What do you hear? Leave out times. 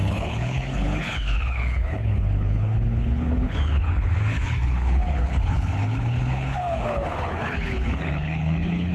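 Ten-wheeler diesel trucks pulling away under heavy throttle, blowing black smoke. The engines rev up in repeated rising steps as they go through the gears, with several falling whistling tones between the revs.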